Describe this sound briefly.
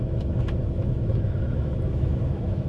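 Steady low rumble and hum of a car running, heard inside the cabin.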